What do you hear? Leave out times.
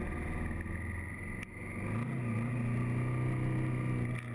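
Honda CRF1000L Africa Twin's 998 cc parallel-twin engine under way, its note dropping and climbing again several times as the throttle is eased and reopened.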